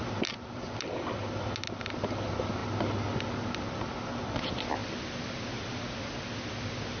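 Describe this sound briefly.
Steady low hum of room tone with scattered clicks and knocks from handling, and a few sharp clicks.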